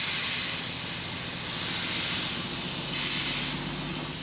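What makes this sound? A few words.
steam locomotive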